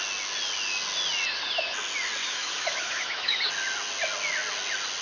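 Many small birds singing together at dawn, with overlapping chirps and short falling whistles. Under them runs a steady high, thin buzz that breaks off twice.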